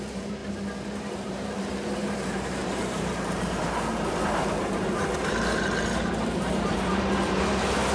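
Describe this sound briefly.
Engines of canvas-topped Soviet UAZ jeeps driving on an unpaved road, growing steadily louder as they approach.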